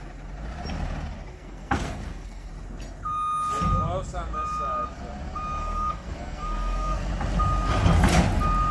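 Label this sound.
reversing alarm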